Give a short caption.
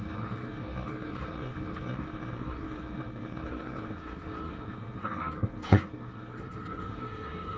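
Antonov An-2's single nine-cylinder radial engine droning steadily as heard inside the cabin.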